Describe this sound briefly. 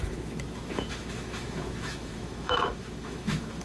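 Glass canning jars and a plastic canning funnel being handled on a kitchen counter: a few light knocks and ticks.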